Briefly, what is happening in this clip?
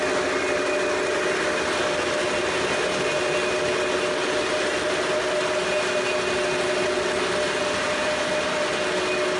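A steady machine drone with a constant hum running through it, even in level throughout.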